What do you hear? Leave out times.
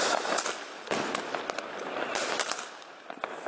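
Consumer firework batteries (cakes) firing.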